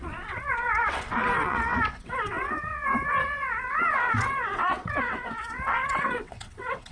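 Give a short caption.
Six-day-old puppies whining and squeaking in high, wavering cries, several overlapping at once.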